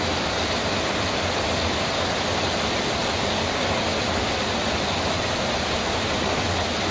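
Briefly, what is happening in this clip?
Small waterfall cascading over rocks into a creek pool.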